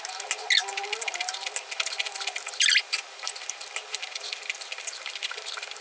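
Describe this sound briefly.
A person chewing food with the mouth, with sharp crunches of something crisp now and then.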